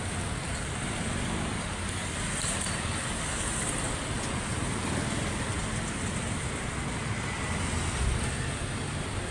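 Steady street traffic noise, a low rumble of passing vehicles with no single event standing out.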